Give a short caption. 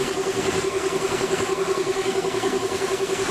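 Air compressor for spray painting running steadily.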